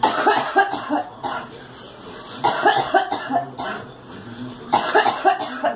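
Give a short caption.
A woman coughing in repeated fits.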